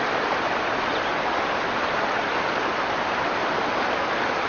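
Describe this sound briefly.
Mountain creek flowing over rocks: a steady, even rush of water.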